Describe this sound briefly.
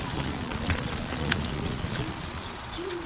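Steady patter of rain with scattered sharp drop ticks, and faint voices murmuring in the distance.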